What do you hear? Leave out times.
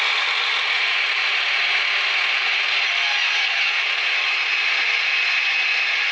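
Sound decoder of a Piko V200.1 (BR 221) H0 model locomotive playing its diesel engine sound with both engines running, through the model's small loudspeaker: a steady, tinny mechanical drone with no bass. It is far too loud and the sound is not very good.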